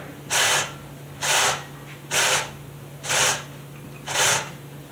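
Saw chain of a Husqvarna 135 Mark II chainsaw pulled by hand round its guide bar with the engine off: six short scraping strokes about a second apart. This checks that the freshly tensioned chain moves freely on the bar.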